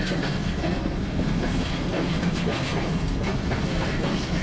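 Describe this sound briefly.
Empty coal hopper cars of a freight train rolling past, with a steady rumble and a continuous run of wheel clacks over the rail joints.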